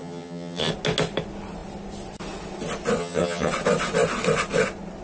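A few sharp taps about half a second in, then a wire whisk stirring dry flour in a bowl: a run of short scratchy strokes, about three to four a second, lasting about two seconds.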